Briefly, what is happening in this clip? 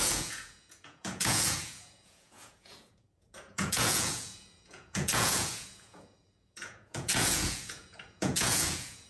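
Handheld power driver driving screws into the wooden sawbuck frame, in a string of short bursts with brief pauses between.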